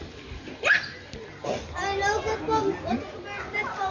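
Children's voices at a playground, with one short, sharp high-pitched cry about a second in, then chatter.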